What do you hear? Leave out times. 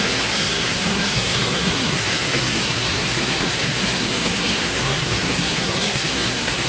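Cars of a model freight train rolling over the layout's track.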